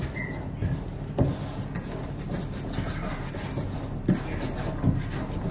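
Floured hands rubbing and working dough around the sides of a stainless steel mixing bowl: a soft scraping and rustling, with two light knocks.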